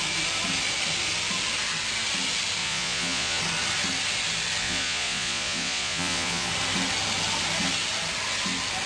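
Electric sheep-shearing handpiece, driven through a drop tube from an overhead shearing plant, running as it cuts through a sheep's fleece: a continuous, steady hiss.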